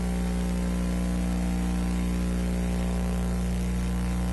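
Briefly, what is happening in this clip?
Steady electrical hum with a constant hiss, unchanging throughout. There is no other sound.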